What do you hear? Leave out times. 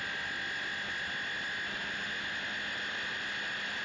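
Formula 3 Dallara-Volkswagen racing car's engine at full throttle, heard from the cockpit with heavy wind and road rush.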